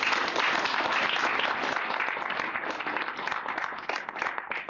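Audience applauding: many hands clapping together, dense and steady, thinning into scattered separate claps near the end.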